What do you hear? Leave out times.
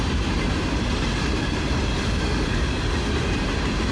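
Freight train of coal gondola cars rolling past close by: a loud, steady rumble of steel wheels on the rails.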